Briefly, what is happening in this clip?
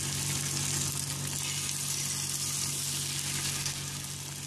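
Beaten egg sizzling on a hot oiled iron tawa as it is poured and fries, a steady hiss, over a constant low hum.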